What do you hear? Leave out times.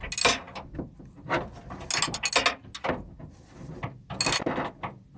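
Socket ratchet wrench clicking in quick runs of strokes, tightening a rear shock mounting nut.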